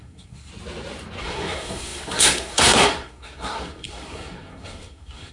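Handling noises as a balloon is pressed and stuck up onto a wall backdrop, with a short sharp burst about halfway through and right after it a louder double burst, the loudest moment.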